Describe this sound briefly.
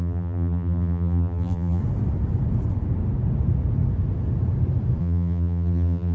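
Steady low rumble of tyre and engine noise, heard from inside a Mercedes-Benz car's cabin as it drives through a road tunnel.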